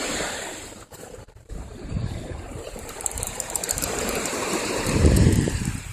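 Small waves washing on the bay shore, a steady rushing noise, with low rumbling buffets on the phone's microphone that are loudest near the end.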